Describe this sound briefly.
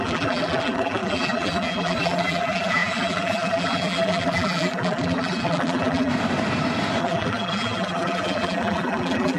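Freight cars rolling past on the near track, their wheels clattering steadily over the rail joints, with a steady high-pitched whine held over the whole passage.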